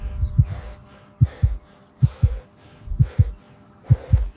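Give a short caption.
A heartbeat.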